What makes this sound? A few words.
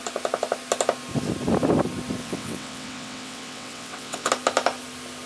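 hammer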